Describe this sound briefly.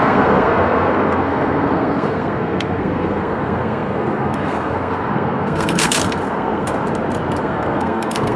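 Wood fire crackling in a stainless steel tent stove, with scattered small pops.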